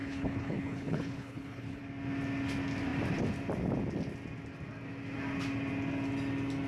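Steady hum of a fishing vessel's engine and deck machinery, one constant tone, under wind and sea noise, with a few sharp clicks and knocks.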